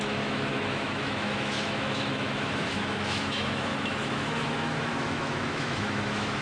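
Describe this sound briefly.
A steady mechanical roar with a low hum, with a few light metallic clicks as iron hooks scrape and tap flatbreads off the wall of a tandoor oven.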